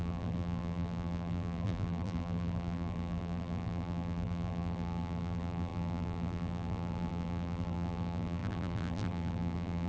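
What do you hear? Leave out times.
Vehicle engine idling steadily, a low even drone with a few faint clicks over it.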